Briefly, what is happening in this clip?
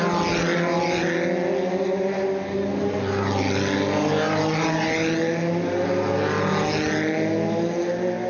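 Open-wheel race car engines running at high revs on the circuit.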